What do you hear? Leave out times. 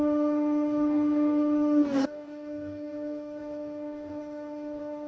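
Hydraulic press running with a steady, horn-like hum with overtones.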